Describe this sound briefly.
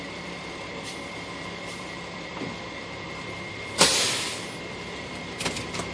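Truck engine running at low speed, heard from inside the cab, with knocks and rattles at uneven intervals as it rolls over a rough gravel drive.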